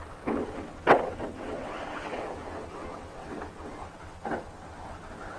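Electric RC short-course truck (Associated SC10) running over a dirt track, heard through a small camera's microphone as a loud, steady noisy hiss. Three sharp knocks come about a half, one and four and a half seconds in, the middle one the loudest.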